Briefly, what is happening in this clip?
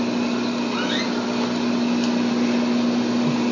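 Steady low hum of room background.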